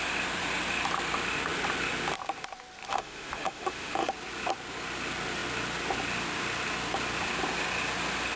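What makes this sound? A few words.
clicks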